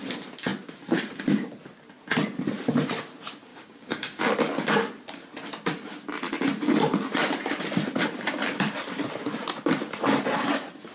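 Cardboard delivery box and its paper contents being handled: irregular rustling, crinkling and tapping of cardboard and paper, with a few sharper knocks.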